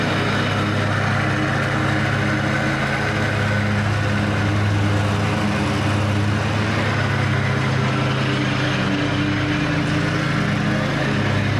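Bad Boy 60-inch zero-turn mower's Kawasaki 26 hp gas engine running steadily as the mower drives and cuts grass, with a faint higher whine above the engine note.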